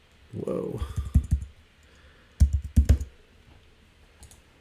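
Typing on a computer keyboard: a quick run of keystrokes about a second in and another burst of keystrokes a couple of seconds later, then a single faint click near the end.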